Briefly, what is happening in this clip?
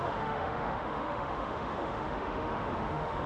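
City road traffic: a steady wash of car and engine noise from passing vehicles.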